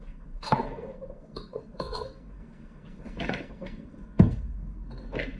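Kitchenware being handled and set down on a wooden tabletop: several short knocks and clinks, about one a second.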